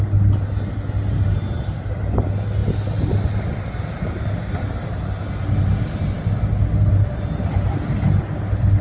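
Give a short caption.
Diesel engines of heavy mining machinery, excavators and dump trucks, running with a steady low drone.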